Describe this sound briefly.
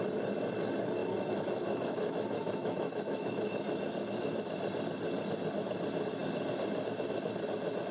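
Old washing machine series-wound commutator motor running on 48 volts DC, its rubber-collared shaft driving the drum's pulley by the rim. The running is steady and even.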